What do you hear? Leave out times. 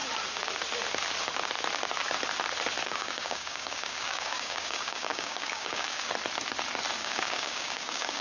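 Steady rain, a dense pattering of many small drop taps.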